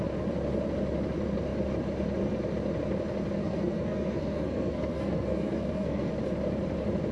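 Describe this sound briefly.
A 2009 NABI 40-SFW transit bus's Caterpillar C13 ACERT diesel engine idling steadily, heard from on board the bus.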